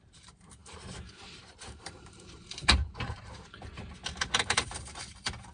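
Small plastic clicks and scrapes of car interior trim being prised loose with a plastic trim tool, with one sharp snap about halfway and a quick run of clicks near the end.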